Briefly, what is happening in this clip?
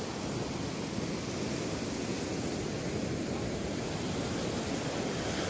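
Ocean surf.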